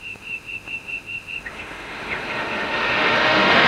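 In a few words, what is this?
train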